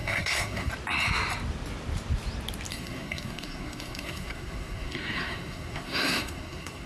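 Fish curry being tipped and ladled out of a clay cooking pot onto rice on a banana leaf: a few short, soft pouring and scraping sounds, the loudest near six and a half seconds in.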